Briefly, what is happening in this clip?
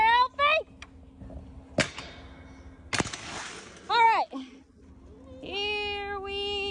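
Goats bleating.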